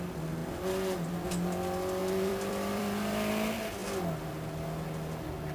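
Sprint car's engine heard from inside the cabin, revs climbing steadily for a couple of seconds under acceleration, then dropping sharply about four seconds in.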